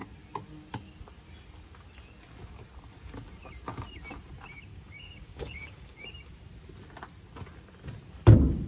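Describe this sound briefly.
A spare trailer tire on its wheel knocked and set down on gravel.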